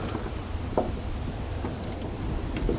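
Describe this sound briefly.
Scattered light metallic ticks and clicks of a wrench working the nuts that hold an oil can holder bracket to a jeep's firewall.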